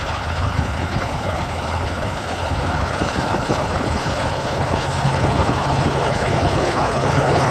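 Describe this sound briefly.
Caterpillar 120H motor grader's diesel engine running as the grader works the dirt, with a steady low engine note that grows louder as the machine comes closer.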